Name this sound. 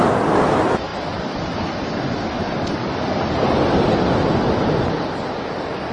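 ocean surf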